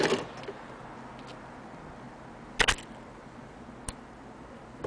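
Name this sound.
sewing machine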